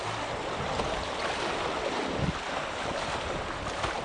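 Rushing water of a shallow creek riffle, splashing steadily against the bow of a kayak running through it.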